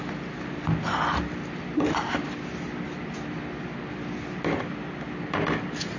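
Knife cutting through a pecan fruitcake in a cake tin, the blade knocking and scraping against the tin in a handful of short, uneven clicks.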